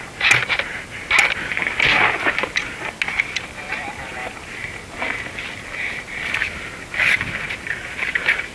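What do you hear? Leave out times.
Airsoft guns firing during a game.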